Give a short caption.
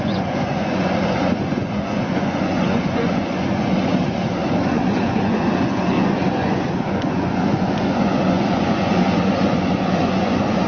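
Steady aircraft engine noise on an airport apron, an even drone without any sharp events.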